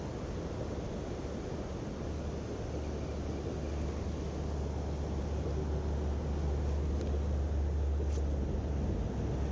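Steady rush of creek water pouring over a low weir, with wind buffeting the microphone as a low rumble that grows louder about three and a half seconds in.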